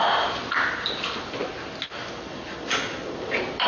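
Wooden pestle pounding chopped peppers, onion, cilantro and tomato in a ceramic mortar to make salsa: about six irregular knocks, some ringing briefly, the loudest right at the start and just before the end.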